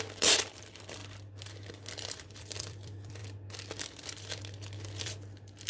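Packaging being handled and unwrapped by hand, crinkling and rustling: two loud rustles right at the start, then lighter, scattered crackling.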